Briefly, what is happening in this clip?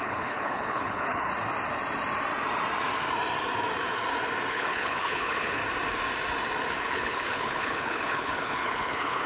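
Kovea Tornado butane torch burning with a steady hiss, its flame played on the stovepipe of a wood/pellet stove to warm the flue so it draws and does not backdraft.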